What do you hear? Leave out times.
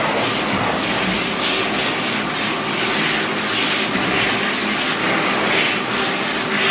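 Water spraying from a handheld bath sprayer onto a dog's wet coat and the stainless steel tub: a steady rushing hiss with a constant hum underneath.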